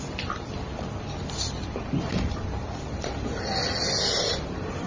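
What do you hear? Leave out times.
An orange being pulled apart into segments by hand.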